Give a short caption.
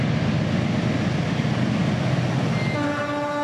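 MLW MX diesel locomotive approaching with its engine rumbling.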